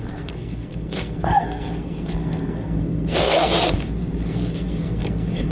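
Paper envelope flap being torn open by hand: a few soft paper rustles, then one loud tear lasting under a second about halfway through.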